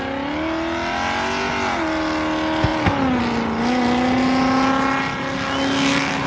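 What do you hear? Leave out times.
Ute's engine held at high revs through a burnout, with tyre-spinning noise as the wheels smoke on the pad.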